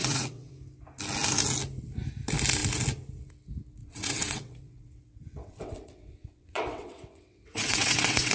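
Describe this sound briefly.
Electric arc welding on steel sheet.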